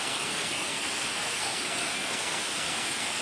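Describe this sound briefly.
Waterfall cascading over rock ledges: a steady rush of falling water.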